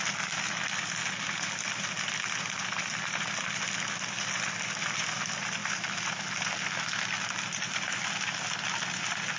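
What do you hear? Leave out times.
Wood-frame house fully ablaze: flames rushing steadily.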